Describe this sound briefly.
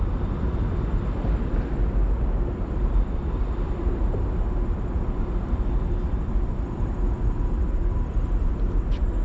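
Midtown Manhattan street ambience: a steady low rumble of city traffic.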